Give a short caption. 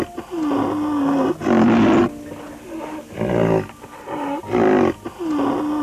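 Low, pitched calls of a large animal: a run of several calls, one drawn out and the loudest short and blaring.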